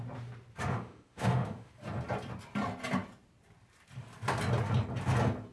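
Sheet-metal tent stove being shifted and slid into position by hand: a series of short metal scrapes and knocks. The longest and loudest scrape comes about a second before the end.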